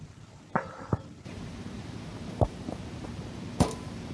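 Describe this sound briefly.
A football struck hard by a boot, a single sharp thud.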